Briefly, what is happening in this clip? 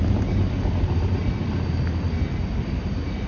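EMD GP30 diesel locomotive running with a steady low engine drone as it moves away hauling a hopper car, slowly growing fainter.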